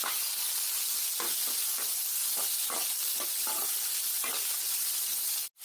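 Sliced onions and whole spices sizzling in hot oil in an aluminium kadai, with a steady hiss and the irregular scrape and knock of a slotted spatula against the pan as they are stirred. The sound cuts out for a moment about five and a half seconds in.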